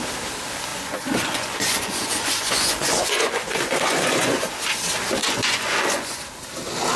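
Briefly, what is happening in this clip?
Irregular rustling and knocking from someone moving about and handling things, with a few sharp clicks.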